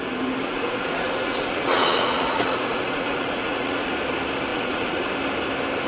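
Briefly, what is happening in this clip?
A steady, fairly loud hiss with a faint low hum.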